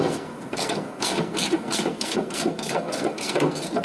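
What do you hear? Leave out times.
Repeated clicks and scrapes of a hand tool working the fasteners of a car's inner wheel-arch panel as it is refitted.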